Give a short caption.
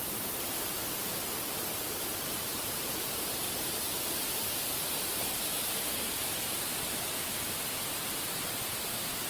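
Steady, loud rush of a tall waterfall pouring down a rock face into a pool, heavy in hiss.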